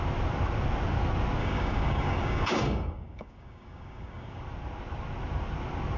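A single rifle shot fired on an indoor range, a sharp crack a little under two and a half seconds in. The steady low rumble drops away after the shot and slowly comes back as the recorder's level recovers, with a faint click about half a second after the shot.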